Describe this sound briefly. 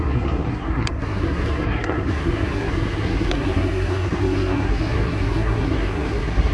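Twin-turboprop military transport aircraft running its engines on the runway.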